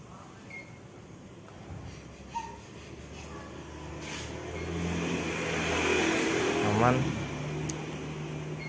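A motor vehicle passing by. It grows louder over a few seconds, peaks about two-thirds of the way in, then fades, and its engine note drops slightly in pitch as it goes past.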